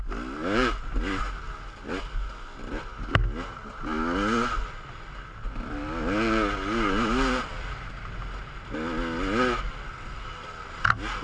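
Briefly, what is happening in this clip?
Two-stroke 250cc enduro motorcycle engine revving hard on a trail ride, its pitch climbing and falling again and again as the rider gets on and off the throttle, with wind rushing over the helmet-mounted microphone.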